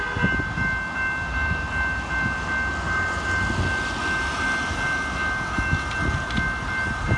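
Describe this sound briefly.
Level crossing warning bells ringing in a steady, regular beat while the boom gates come down, the signal that a train is approaching. Tyre noise from cars on the wet road rises and fades a few times underneath.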